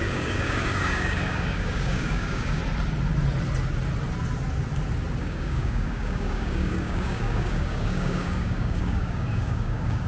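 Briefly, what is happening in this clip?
Road traffic.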